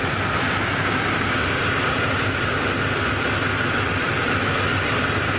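Steady drone of a crop-spraying airplane in flight: engine and propeller with rushing air, holding even with no change in pitch.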